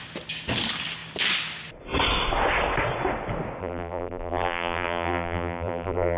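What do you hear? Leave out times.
Shots from an Evanix Viper .30 caliber PCP air pistol hitting soda cans.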